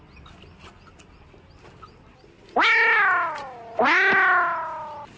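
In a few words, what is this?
cat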